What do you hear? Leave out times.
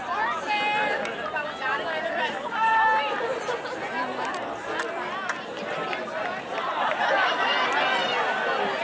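Crowd of spectators talking over one another.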